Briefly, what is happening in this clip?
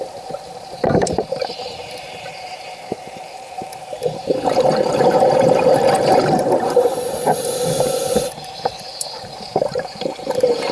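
Scuba diver's regulator breathing underwater.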